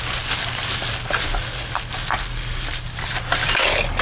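Light clicks and knocks of small wooden knick-knacks being handled and shifted in a box, with a sharper knock near the end, over a steady low hum.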